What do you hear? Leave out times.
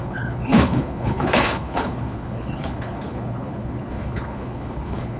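A stainless steel two-door reach-in refrigerator's door being handled: a few clunks and knocks.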